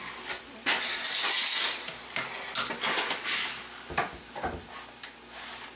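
A toddler rummaging in a kitchen drawer: items rustling and knocking, with a loud rustle about one and a half seconds in and a few sharp clacks as a plastic egg tray is pulled out and handled.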